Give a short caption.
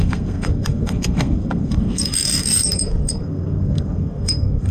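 Fishing reel working: a quick run of clicks.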